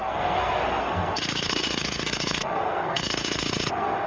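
Pneumatic jackhammer breaking up concrete, running in bursts of about a second with short changes in between.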